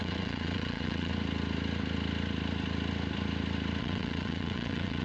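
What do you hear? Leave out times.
Benelli 502C's 500 cc parallel-twin engine idling steadily through its stock exhaust, reading about 76 to 79 dB on a watch held at the silencer.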